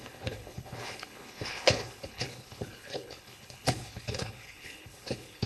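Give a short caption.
Fingers scrubbing the wet plastic floor of a washing-machine tub around the pulsator shaft: rubbing noises with irregular small knocks against the plastic.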